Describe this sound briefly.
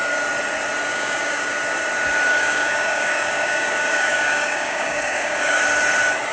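Handheld craft heat tool running steadily, a rush of hot air with a high whine, drying wet ink on kraft cardstock.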